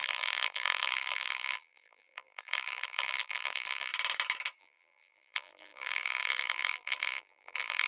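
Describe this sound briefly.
A blade shaving and scraping a wooden hammer handle blank, in runs of quick strokes broken by short pauses.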